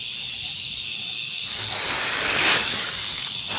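A steady high-pitched hiss, with louder rustling noise swelling up about two seconds in and fading again, and a second swell starting near the end.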